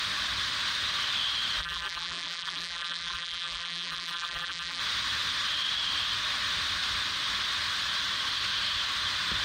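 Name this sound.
cat breathing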